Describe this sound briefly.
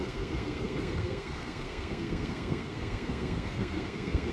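Strong wind buffeting the microphone, a loud steady rumble that flickers without pause, with ocean surf breaking behind it.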